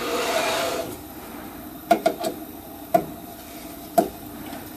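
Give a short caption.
Hands working on a 3D printer's frame.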